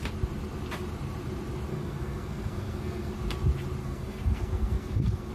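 A steady low hum, like a motor running, with a few short knocks and thumps scattered through it.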